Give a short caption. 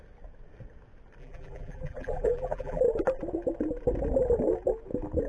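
Muffled underwater sound picked up by a camera submerged in a river: water noise with knocks and a stretch of bubbling.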